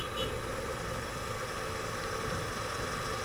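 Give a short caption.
Steady traffic and road noise heard from a moving vehicle.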